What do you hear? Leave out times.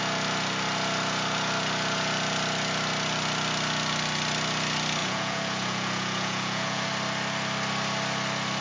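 An engine running steadily at an even speed, with its pitch stepping to a new level a few times along the way, as from the machine handling logs with a grapple.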